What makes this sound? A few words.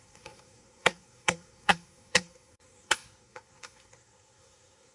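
knocks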